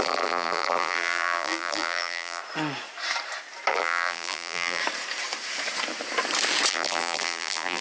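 Aluminium momo steamer trays clinking and knocking in a run of short, sharp clicks as steamed dumplings are tipped out of a tray into a plastic basin and the next tray is handled.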